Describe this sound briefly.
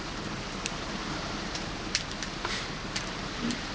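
Steady rain hiss with scattered sharp ticks of individual drops.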